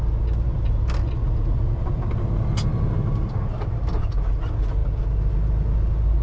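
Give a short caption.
Semi-truck cab noise while driving: a steady, deep rumble of the diesel engine and tyres on the road, with a few sharp clicks or rattles from the cab.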